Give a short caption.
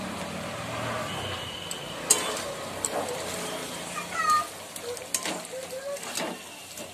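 Spiced chicken sizzling in a metal kadai as chopped tomato and onion are stirred in, with a long metal spatula scraping and knocking against the pan several times.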